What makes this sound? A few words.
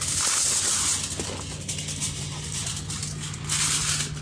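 aluminium foil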